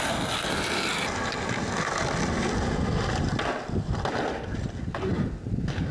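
Skateboard wheels rolling on concrete, with several sharp clacks of the wooden deck and tail hitting the ground as a trick is popped; the loudest clack comes about four seconds in.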